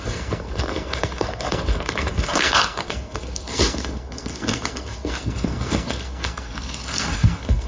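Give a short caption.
Brown paper packing tape being peeled and torn off a cardboard shipping box, crinkling in irregular bursts with a few sharper rips.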